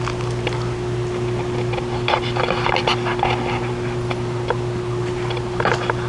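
Light clicks and taps from handling, a cluster about two and a half seconds in and another near the end, over a steady low hum.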